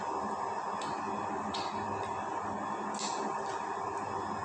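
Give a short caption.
Wet lip smacks and finger-sucking while eating with the hands.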